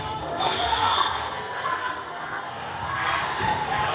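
Volleyball rally in a gym hall: players and spectators calling out over one another, with the thud of the ball being played at the start and more knocks later.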